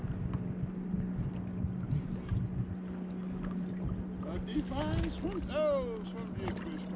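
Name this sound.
trolling motor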